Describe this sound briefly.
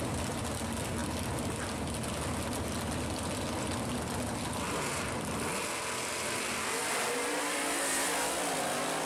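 Loud V8 drag-racing cars running at the starting line and launching down the strip.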